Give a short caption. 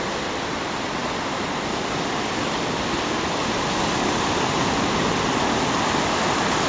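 Ocean surf washing up over a sandy beach.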